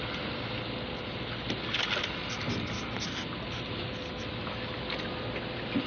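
Wet fishing net being hauled hand over hand over the side of a small boat: scraping on the gunwale and dripping water, with a few sharp knocks, the loudest about two seconds in. A steady low hum runs underneath.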